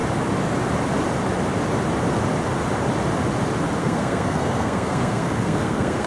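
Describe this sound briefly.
Steady rush of a river running high with snowmelt.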